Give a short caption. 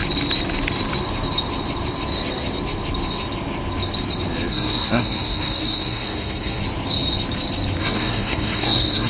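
A steady chorus of insects chirring, high-pitched with a fine, fast pulsing.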